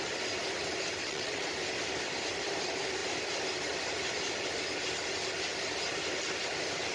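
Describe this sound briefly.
Indian Railways train running at speed: steady rumble and rolling wheel noise on the track.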